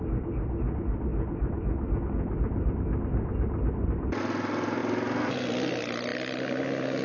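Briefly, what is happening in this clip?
ATV engine running while the quad is ridden.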